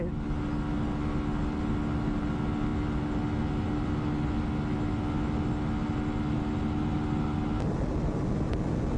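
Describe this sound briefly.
Honda Shine 125's single-cylinder engine running at a steady high pitch at full throttle, with wind rush on the microphone.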